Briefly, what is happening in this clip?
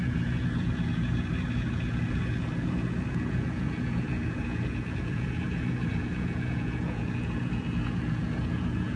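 Steady low mechanical hum of running aquarium equipment, with several held low tones and a faint hiss of moving water.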